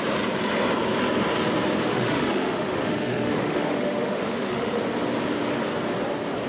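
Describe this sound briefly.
Sportsman center-console boat's single Yamaha 200 outboard running at speed through choppy water, its steady hum under the rush of hull spray and water.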